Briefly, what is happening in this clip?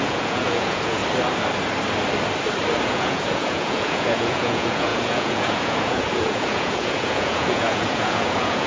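Heavy rain falling hard: a steady, even hiss of downpour.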